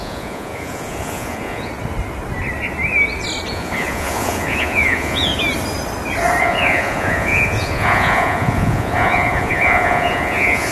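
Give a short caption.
A songbird singing from a perch.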